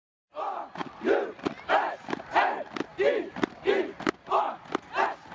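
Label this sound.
team chant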